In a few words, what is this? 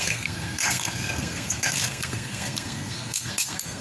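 spoon and bowl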